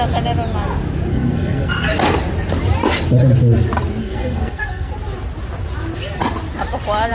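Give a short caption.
Tennis ball struck by rackets and bouncing on a hard court during a doubles rally.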